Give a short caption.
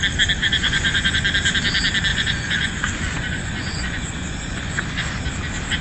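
Night chorus of frogs.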